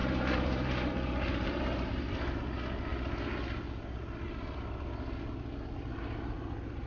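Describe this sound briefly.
Focke-Wulf Fw 44 J Stieglitz biplane's Siemens Sh 14 seven-cylinder radial engine and propeller in flight.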